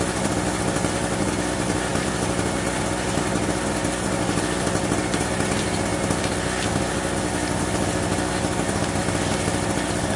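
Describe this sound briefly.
Small two-stroke engine of a Harbor Freight Storm Cat portable generator running steadily.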